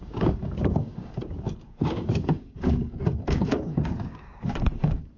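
A freshly landed pike thrashing in an aluminium boat: a run of irregular knocks and thumps against the metal hull.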